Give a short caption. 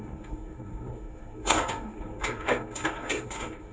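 Irregular metallic clicks and knocks from hand tools working on an air handling unit's fan motor mount and belt drive, coming in quick clusters.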